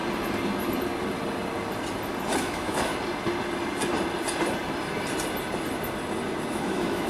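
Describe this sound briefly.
Passenger coaches of a departing train rolling past, the wheels clicking irregularly over rail joints under a steady rolling rumble.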